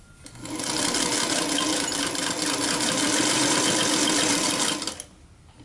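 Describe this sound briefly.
Singer Featherweight 221 vintage sewing machine (c. 1951) stitching through fabric, its mechanism whirring with a fast, even stitch rhythm.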